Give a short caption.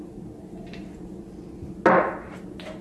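A small glass essential-oil bottle set down on a wooden table.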